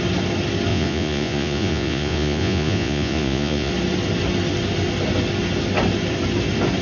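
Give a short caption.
Bosch front-loading washing machine running its wool cycle, the drum motor humming steadily as the drum turns a single wet jumper.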